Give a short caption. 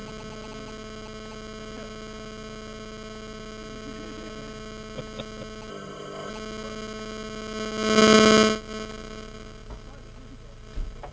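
Steady electrical hum, one low tone with its overtones.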